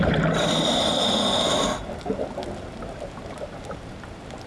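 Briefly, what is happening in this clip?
A scuba diver breathing through a regulator.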